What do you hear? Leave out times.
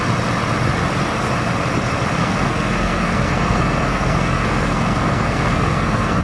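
Ford F-Series truck engine running steadily while the National N80 crane's hydraulics move the boom.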